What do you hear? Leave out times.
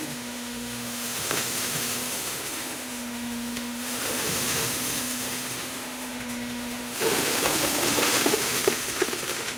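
Shark upright vacuum cleaner running steadily with a constant motor hum.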